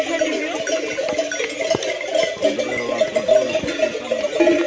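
A flock of sheep and goats on the move, their many bells clanking and ringing continuously, with some bleating.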